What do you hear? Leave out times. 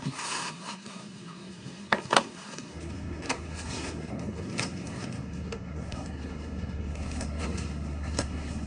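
Handling noises as white PVC hydroponic channels and pak choy plants are moved about on a wooden bench: scattered knocks, scrapes and leaf rustling.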